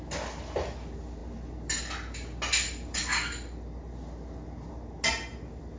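A utensil clattering and scraping against a skillet in about six short knocks spread over several seconds, as diced onion is added to sweet potatoes in the pan.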